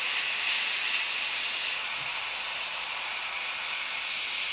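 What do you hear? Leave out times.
Airbrush spraying diluted light turquoise paint, a steady hiss of compressed air.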